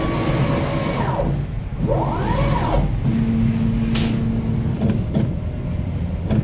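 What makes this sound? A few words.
CNC router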